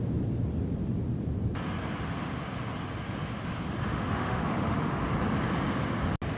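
Wind buffeting the microphone over the steady wash of breaking ocean surf. About a second in, the hiss of the surf grows stronger, and near the end the sound cuts out for an instant.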